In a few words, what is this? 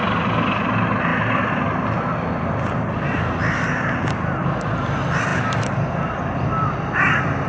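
crow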